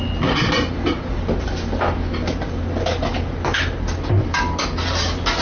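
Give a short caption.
A spoon stirring and clinking against a stainless steel cooking pot, with scattered sharp knocks of kitchenware.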